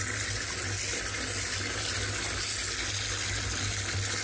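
Tap water running steadily into a bathtub of standing water, a continuous rush with a low hum underneath.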